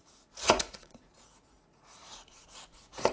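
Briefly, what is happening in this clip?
A chef's knife slicing the skin off a small pumpkin on a bamboo cutting board.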